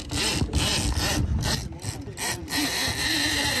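Heavy conventional fishing reel on a bent butt rod giving line against a locked-down drag as a big hooked fish runs, an uneven rasping sound.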